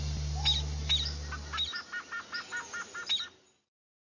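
Birdsong: several short falling chirps, then a quick run of repeated short notes, over a low held note that stops about two seconds in. It fades out just before the end.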